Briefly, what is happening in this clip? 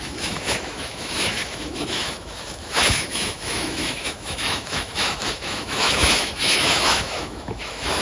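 Irregular rustling and rubbing of gloved hands working through moss while picking funnel chanterelles.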